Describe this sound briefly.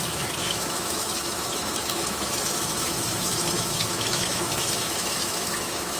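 LG TR14WK1 top-load washing machine filling: a steady stream of water pouring from the inlet into the drum.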